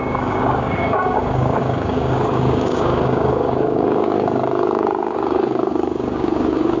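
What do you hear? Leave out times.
Westland Wildcat (AW159) helicopters in display flight: steady rotor and turboshaft engine noise.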